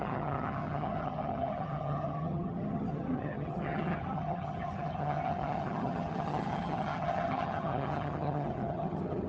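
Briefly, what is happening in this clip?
A Chevrolet Corvette's V8 revving up and down again and again as the car drifts, its tyres squealing and smoking, in loud repeated throttle stabs.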